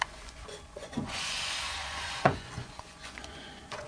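Flat gray ribbon cables being handled inside a computer case, rubbing against the cards and drive bracket. The rubbing hiss lasts about a second, with a light knock about two and a half seconds in and a few faint clicks.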